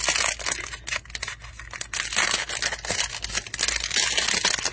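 Clear plastic shrink wrap being torn and peeled off a boxed card deck by hand, with irregular crinkling and crackling.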